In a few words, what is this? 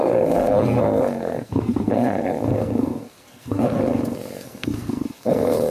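big cat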